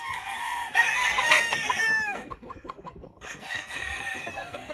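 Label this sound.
rooster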